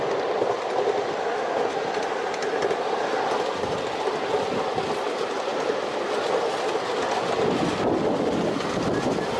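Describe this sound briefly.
Ride-on miniature railway train running along its track, heard from aboard: a steady running noise from the small wheels on the rails, with light clicks over the rail joints.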